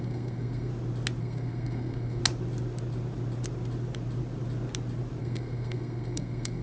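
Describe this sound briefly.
Small, sharp metallic clicks at uneven intervals from a lock pick working the pin stack inside a brass S&L pin-tumbler padlock, held under tension, over a faint steady low hum.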